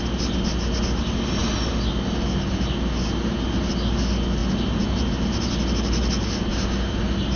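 Graphite pencil scratching on sketchbook paper, faint, in many short shading strokes.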